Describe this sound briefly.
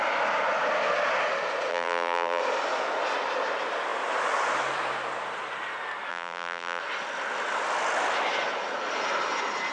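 Jet airliners on final approach to land passing low overhead one after another (Airbus A320, Boeing 737, Airbus A319): a steady jet-engine roar with thin engine whines sliding down in pitch.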